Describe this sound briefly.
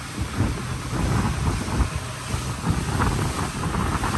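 Speedboat running at speed: engine noise mixed with rushing water and spray off the hull, and wind buffeting the microphone.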